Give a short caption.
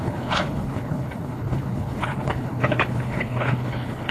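Crunching of a deep-fried Burger King taco shell being chewed close to the microphone: a few single crunches.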